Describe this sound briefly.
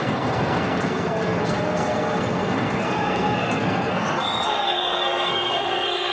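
Live sound of an indoor basketball game: the ball bouncing on the hardwood court amid shouting voices from players and spectators, echoing in the gym hall.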